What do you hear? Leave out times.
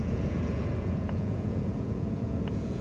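Truck engine and road rumble heard from inside the cab while driving slowly over broken pavement, with scattered sharp rattles and knocks.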